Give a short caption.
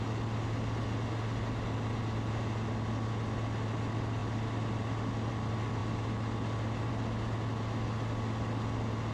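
Zenith STOL CH 701's 100-hp Rotax 912ULS four-cylinder engine and propeller running steadily in flight, a constant low drone with a fainter higher whine riding on it.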